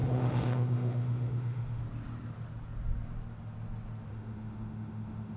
Aerodrom Grobnik
Aero-meeting-show @ Grobnik field.
Pilatus plane in the air.
22 May 2007, 13:15